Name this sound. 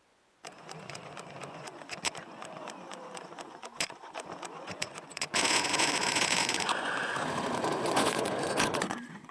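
plow truck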